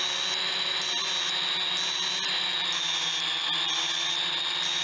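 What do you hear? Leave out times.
Hexacopter's electric motors and propellers whining steadily in flight, loud and close, the pitch dipping briefly a few times.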